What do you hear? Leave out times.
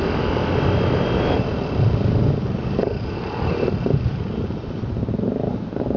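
Motorcycle engine running under way, its pitch climbing and falling repeatedly with throttle and gear changes.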